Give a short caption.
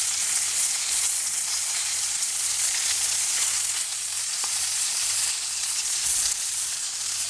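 Floured sardines frying in hot oil, a steady sizzle throughout.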